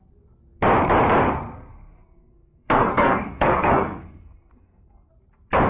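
CZ 75 Shadow pistol fired in quick strings. There is a fast string of shots about a second in, two quick groups around three and four seconds, and another pair at the very end. Each group trails off in the echo of an indoor range.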